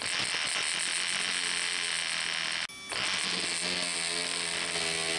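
Handheld electric starter spinning a small model engine in two long bursts of about three seconds each, with a brief break between. The engine turns over but does not catch, which the owner puts down to it not getting enough fuel without its rear tank.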